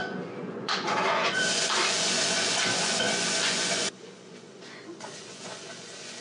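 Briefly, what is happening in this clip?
Two sharp metallic taps ring on a stainless steel pot.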